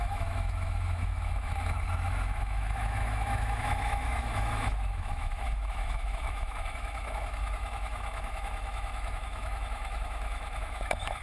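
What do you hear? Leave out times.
Cagiva Elefant 900's air-cooled V-twin engine running at low speed under way, heard from a camera mounted low by the front wheel.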